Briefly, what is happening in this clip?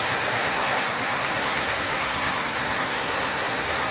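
2006 Yamaha Royal Star Venture's 1294 cc V4 engine idling steadily.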